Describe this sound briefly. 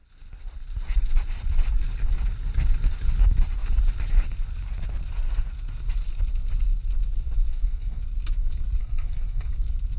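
Off-road vehicle driving over a rough, wet dirt track, heard from inside the cab: a steady low engine and road rumble with scattered knocks and rattles from bumps.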